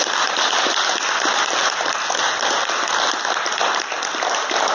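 Audience applauding, with many separate hand claps heard.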